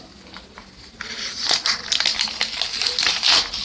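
A small sticker packet being torn open and crinkled by hand. Almost quiet for about the first second, then rustling and crackling, with the sharpest crackle near the end.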